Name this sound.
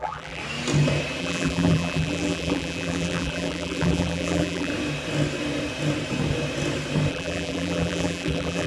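hand mixer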